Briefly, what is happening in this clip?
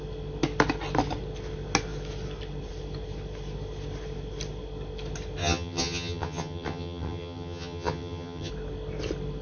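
Metal spoon clicking and scraping against a dish or food container in short clusters while eating, over a steady low hum.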